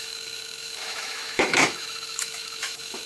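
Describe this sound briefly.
Sharp plastic clicks and snaps from hands handling small plastic drill-storage containers and scissors on a tabletop.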